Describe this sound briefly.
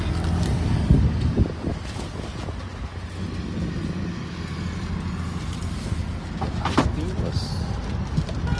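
Street traffic: a steady low engine rumble.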